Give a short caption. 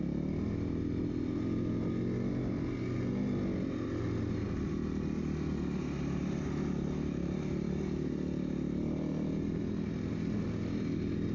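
Snowbike engine (a dirt bike fitted with a snow track kit) running under load while riding through snow, its revs rising and falling continually.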